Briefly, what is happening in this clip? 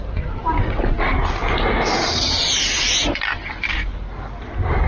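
Aerosol spray paint can hissing in a series of short bursts.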